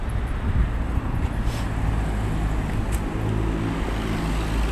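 A motor vehicle's engine running steadily, a low hum that holds one steady pitch from about two seconds in, with a few faint ticks over it.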